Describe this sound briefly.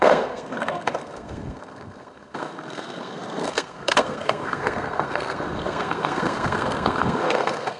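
Skateboard wheels rolling on pavement, broken by sharp clacks and knocks of the board being popped and landing.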